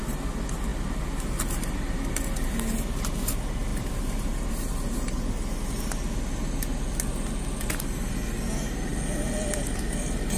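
A vehicle on the move: steady, loud low road and engine rumble, with scattered sharp clicks and knocks.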